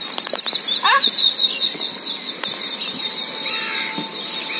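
Outdoor ambience with small birds chirping, a few light clicks about half a second in, and a short pitched call about a second in.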